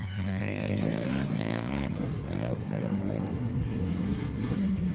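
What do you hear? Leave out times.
Racing quad (ATV) engines running and revving hard, several pitches rising and falling and crossing as the machines pass.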